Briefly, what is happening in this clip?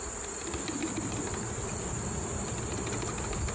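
Steady high-pitched drone of insects.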